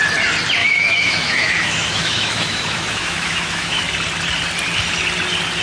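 Small birds chirping and whistling in short high calls, loudest about a second in, over a steady background hiss.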